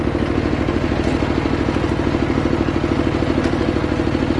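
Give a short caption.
A stationary engine runs steadily, driving a homemade circular saw.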